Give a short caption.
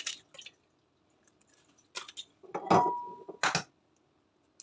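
Eggs being cracked against the rim of a stainless steel bowl, heard as scattered sharp knocks and clicks with pauses between them.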